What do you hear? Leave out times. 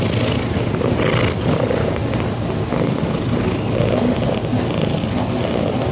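Tabby cat purring steadily, close up against the microphone.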